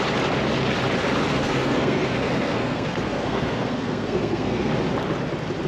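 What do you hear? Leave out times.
Jeep Wrangler TJ driving on a rocky off-road trail: a steady rushing noise of engine, tyres and wind on the microphone.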